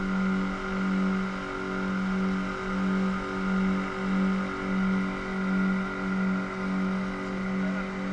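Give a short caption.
Outboard motor of an open boat running steadily at speed, a continuous drone with a regular throb, over the rush of water and wind.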